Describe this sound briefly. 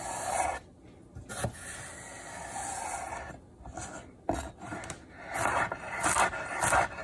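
A chef's knife dicing celery on a bamboo cutting board.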